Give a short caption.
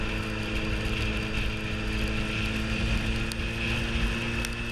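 Motorcycle engine running at a steady cruise under a constant low rush of wind, with a steady high whine alongside.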